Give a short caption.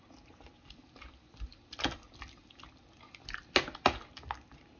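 Metal spoon knocking and scraping against a cooking pot while pressing bok choy leaves down into broth, with small wet splashes. The knocks are irregular.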